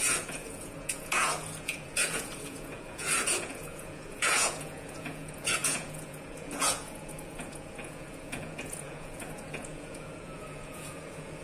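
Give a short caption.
A metal spoon stirring and mashing thick pav bhaji in an iron kadhai.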